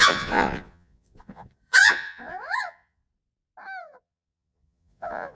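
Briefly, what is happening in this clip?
Toy poodle puppy barking.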